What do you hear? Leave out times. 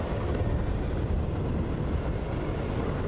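Honda Lead 125 scooter's single-cylinder four-stroke engine running at a steady cruise, with wind and road noise on a helmet-mounted microphone.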